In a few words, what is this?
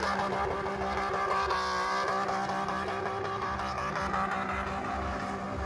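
car engine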